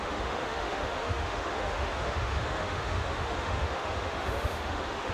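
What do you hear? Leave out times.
Steady wash of surf and seaside wind, with gusts rumbling on the microphone.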